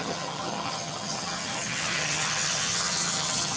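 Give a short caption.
A steady, distant engine drone over an even outdoor background hiss.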